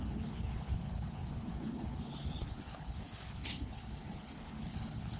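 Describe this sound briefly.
Steady, high-pitched chorus of insects in woodland, an unbroken trill, over a faint low rumble.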